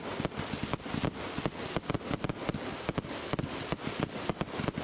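Finale of a consumer fireworks show: many aerial fireworks going off at once in a rapid, continuous string of loud bangs, several a second, over dense crackling.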